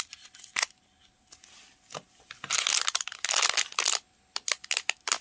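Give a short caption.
Thin clear plastic packaging bag being crinkled and pulled open by hand, in several irregular bursts of crackling and tearing, with quieter handling of paper and a cardboard box in between.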